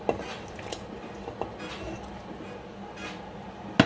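Papaya pieces being added to a stainless-steel pot of chicken broth: a few light clinks and knocks against the pot, then a sharp, louder knock near the end, over a steady low hum.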